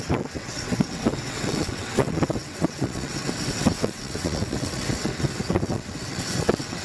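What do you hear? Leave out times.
Wind buffeting the microphone on an open boat at sea, over the drone of the boat's engine and churning water.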